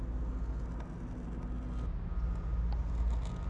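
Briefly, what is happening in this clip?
Utility knife slicing through a rubber RV roof membrane to open a hole, with short scraping and rustling as the cut flap is pulled back, over a steady low rumble.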